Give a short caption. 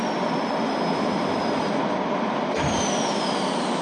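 Inside a stationary electric train: the steady hum of its running equipment.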